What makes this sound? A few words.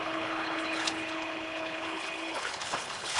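barrier motor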